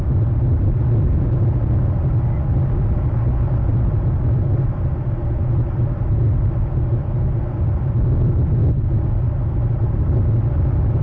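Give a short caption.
Loud, steady low rumble of wind buffeting an outdoor microphone.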